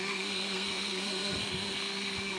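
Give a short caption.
A man singing unaccompanied into a handheld microphone, long drawn-out notes that step up and down in pitch, over the steady rush of a river.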